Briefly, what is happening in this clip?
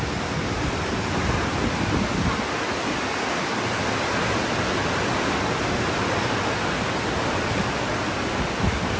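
Churning water of a cruise ship's wake: a steady rush of noise, with wind buffeting the microphone in gusts now and then.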